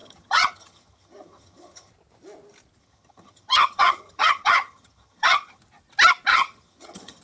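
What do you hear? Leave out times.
Podenco puppy barking in short, high-pitched yaps that come in quick groups.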